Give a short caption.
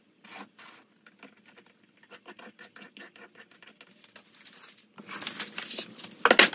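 A paintbrush being dipped in a can of finish and stroked along bare wooden boards.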